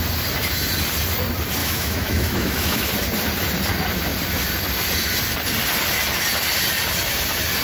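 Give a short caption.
Loaded coal hopper cars of a long freight train rolling steadily past: a continuous clatter and rumble of steel wheels on the rails, with a faint high wheel squeal coming and going.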